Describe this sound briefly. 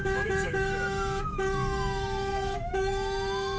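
Fire engine's siren in wail mode, heard from inside the cab.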